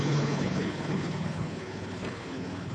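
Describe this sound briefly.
A vehicle engine humming low and steady.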